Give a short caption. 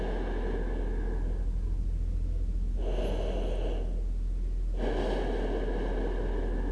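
A person breathing slowly and deeply in a yoga child's pose.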